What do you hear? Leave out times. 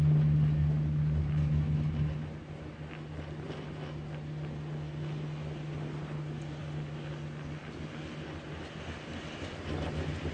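Ride in an open-air Doppelmayr cabriolet gondola cabin: the moving lift gives a steady low hum and rumble, with wind on the microphone.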